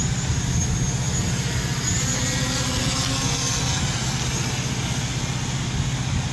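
Steady low rumble of road vehicles, with no clear change throughout.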